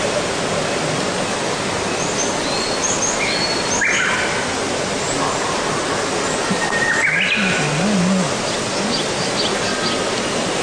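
Woodland ambience: a steady background hiss with scattered short bird calls, the loudest about four seconds in and a cluster of calls around eight seconds.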